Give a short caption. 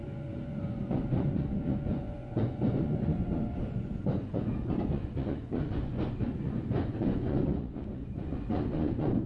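Kintetsu 9030-series electric train running, heard from inside the car: its wheels clack irregularly over rail joints and points over a steady rumble.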